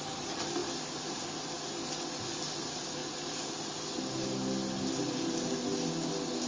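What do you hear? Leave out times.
Chopped onion and garlic cooking in a dash of water with no oil in a nonstick frying pan, giving a steady hiss of simmering and steam as they are stirred with a silicone spatula.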